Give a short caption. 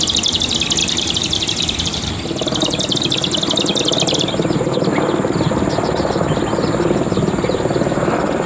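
Marsh grassbird singing.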